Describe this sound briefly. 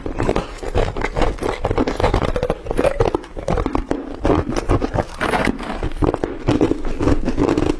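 Chunks of hard ice being bitten and chewed, close to a clip-on microphone.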